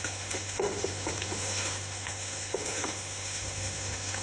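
Scrambled eggs frying in ghee in a non-stick pan, sizzling steadily while a wooden spatula stirs them and knocks against the pan in irregular clicks, the sharpest about a second in.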